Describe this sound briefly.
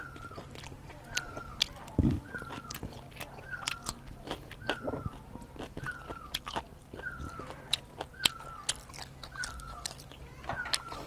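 Close-up chewing and crunching of crisp food.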